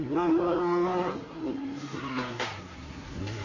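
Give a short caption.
Renault Clio rally car's engine revving hard.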